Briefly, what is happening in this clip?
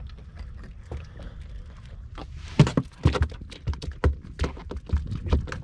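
A freshly caught fish thrashing on a boat's deck.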